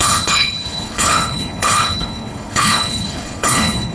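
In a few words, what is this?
hammer on anvil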